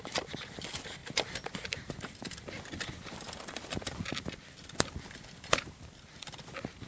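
Irregular metallic clicks and clinks of 3/8-inch steel flange bolts and nuts being handled and fitted by hand into a steel cross bunk bracket, with two sharper clicks about four and a half and five and a half seconds in.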